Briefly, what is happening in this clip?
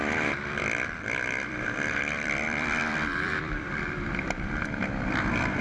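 450-class four-stroke racing quad engine heard on board.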